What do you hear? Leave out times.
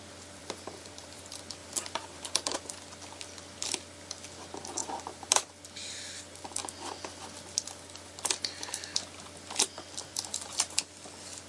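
A doll's plastic and cardboard packaging crinkling and rustling as it is worked open by hand, with bits of tearing and many scattered sharp clicks and snaps.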